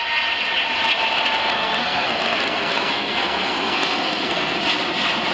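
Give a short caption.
Boeing 777's twin GE90 turbofans at takeoff power as the jet lifts off and climbs out past.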